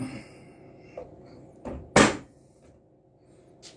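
A few knocks and taps of a kitchen knife against a foil-covered worktop as garlic cloves are pressed flat, with light rustling of aluminium foil; the loudest, sharpest knock comes about two seconds in.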